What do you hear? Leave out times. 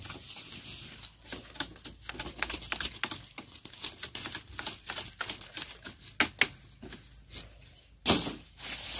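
Dry plant material rustling and crackling in irregular bursts as it is handled.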